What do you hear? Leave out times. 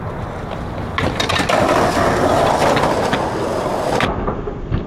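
Skateboard wheels rolling on concrete.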